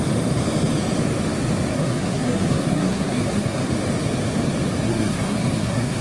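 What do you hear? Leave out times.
Steady rushing of a large waterfall in heavy flow: an even, low-weighted noise with no breaks.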